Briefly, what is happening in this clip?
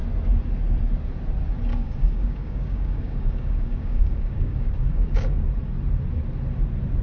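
A car driving, with a steady low rumble of engine and road noise.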